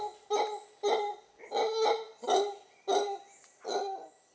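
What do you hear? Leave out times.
Howler monkey calling.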